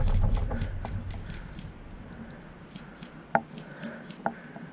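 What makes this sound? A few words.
brush rustling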